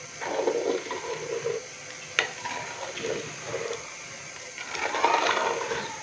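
A slotted spoon stirring rice through water in a clay handi pot: irregular swishing and scraping, with two sharp clicks of the spoon against the pot.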